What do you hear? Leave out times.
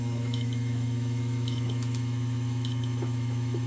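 Steady low hum from a running bare PC test bench: a cheap no-name ATX-500 power supply, whose fan is noisy, with hard drives spinning.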